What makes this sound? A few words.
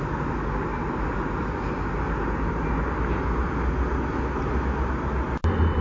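vehicle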